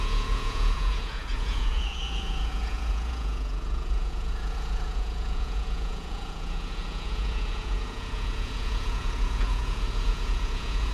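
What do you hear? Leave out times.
Go-kart engine heard from on board during a lap, its revs rising and falling again and again as it accelerates out of corners and backs off into them, over a heavy steady low rumble.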